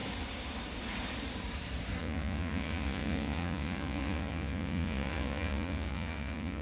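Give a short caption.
Jet engines of a large military transport plane flying low past.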